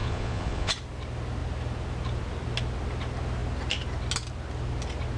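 Sharp little metal clicks of a screwdriver tip working small parts into place inside an open spinning reel's gear housing: a loud one about half a second in, a few lighter ones later, including a quick pair. A steady low hum runs underneath.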